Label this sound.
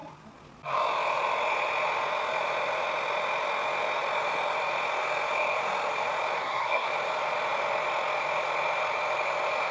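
heat gun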